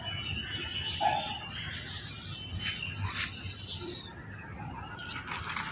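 Outdoor ambience: a steady high-pitched insect drone with a few faint, short bird chirps.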